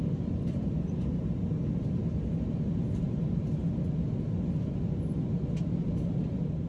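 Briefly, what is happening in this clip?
Steady cabin noise of a Boeing 777-300ER in flight, heard from an economy window seat.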